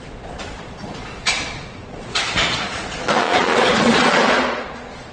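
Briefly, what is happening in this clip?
Clattering and scraping of metal stepladders and a folding step stool being moved and folded on a concrete floor.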